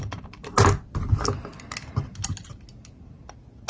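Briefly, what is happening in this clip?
Irregular sharp clicks and taps of small metal hand tools against a folding knife's parts as a stuck, spinning pivot screw is worked at.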